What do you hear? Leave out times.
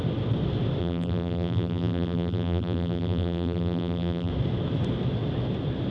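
Embraer E-Jet's twin GE CF34 turbofans at takeoff thrust, heard from inside the cabin during the takeoff roll: a loud, steady deep rumble with a high fan whine on top.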